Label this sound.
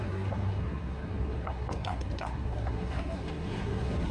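vehicle engine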